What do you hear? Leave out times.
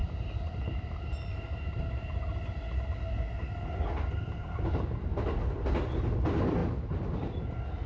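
JR E233-1000 series electric train heard from the front cab: a steady multi-tone whine from the traction motors over the low rumble of the wheels on rail.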